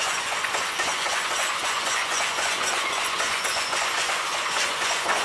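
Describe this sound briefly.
A long freight train of open wagons rolling past: a steady rumble of steel wheels on rail, with clickety-clack as the wheels cross the rail joints.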